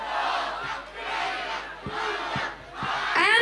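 A crowd counting down aloud together, one count roughly every second, the many voices blurred into a haze. Near the end a single man's voice comes in, loud and clear.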